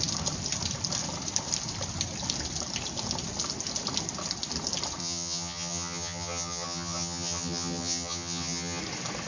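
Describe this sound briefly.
Steady rain falling.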